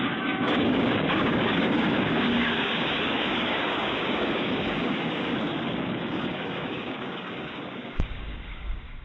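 A locomotive hitting a truck at a crossing, heard from the cab: a loud rushing din with a sudden jolt under half a second in as the truck goes up in a fireball, then a noisy rumble that slowly dies away, with a single click near the end.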